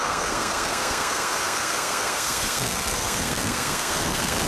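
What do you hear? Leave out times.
Steady rushing noise of air and the electric motor driving the propeller of a Multiplex Parkmaster 3D foam plane in flight, picked up by its onboard FPV camera.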